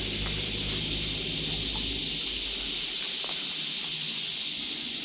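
Steady high-pitched insect chorus hissing continuously in summer woodland, with a low rumble underneath that fades out about two and a half seconds in.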